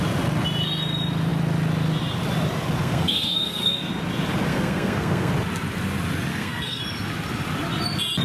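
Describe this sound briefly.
Road traffic: car and motorcycle engines running past.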